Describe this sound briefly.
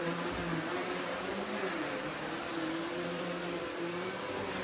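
Upright vacuum cleaner running steadily on carpet, its motor hum wavering slightly in pitch as it is pushed back and forth.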